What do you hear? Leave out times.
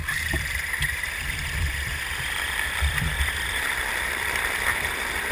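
Axial SCX10 scale RC crawler driving through shallow creek water: its electric motor and gear drive whine while the tyres churn and splash the water, with scattered knocks and splashes throughout over a low rumble.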